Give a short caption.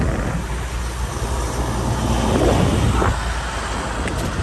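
Vehicle driving on an unpaved trail, with wind buffeting the microphone.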